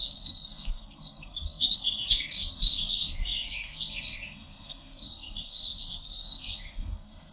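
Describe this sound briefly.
Songbirds singing in a forest chorus.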